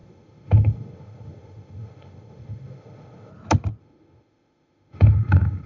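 A few dull thumps and knocks over faint hiss, with a sharp double click in the middle and a brief drop to dead silence before a closing cluster of knocks, heard through online-call audio.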